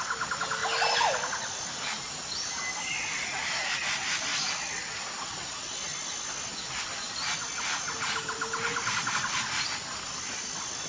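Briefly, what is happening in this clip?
Outdoor nature ambience: birds chirping and trilling over a steady high insect whine.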